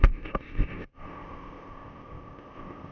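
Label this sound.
surf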